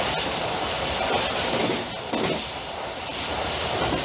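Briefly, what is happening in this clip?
Running noise of a moving passenger train heard from the rear of its last coach: steady wheels-on-rail noise with clatter over rail joints and points.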